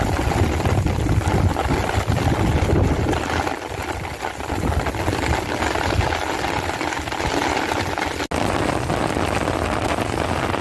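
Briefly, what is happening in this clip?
Heavy monsoon rain pouring onto a wet street and pavement: a steady, dense hiss of falling rain.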